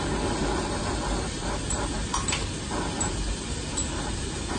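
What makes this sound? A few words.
gas torch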